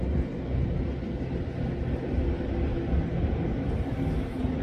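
Aerial tramway cabin running along its haul cables toward the summit station, a steady low hum under an uneven low rumble of wind buffeting the microphone.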